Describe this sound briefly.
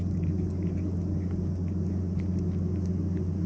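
Steady low mechanical hum with a constant pitched drone, unchanging throughout, with a few faint clicks over it.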